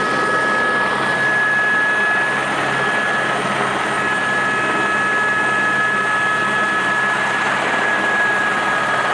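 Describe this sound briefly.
Turbine helicopter running: a steady engine whine over the rotor and turbine noise. It is heard first from inside the cockpit.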